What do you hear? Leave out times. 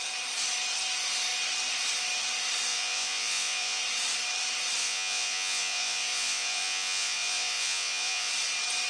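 Cordless drill spinning a flex ball hone inside the cylinder bores of a Ford flathead V8 block, honing the walls with a steady whine and the rub of the abrasive on the iron.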